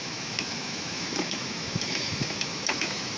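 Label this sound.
clicks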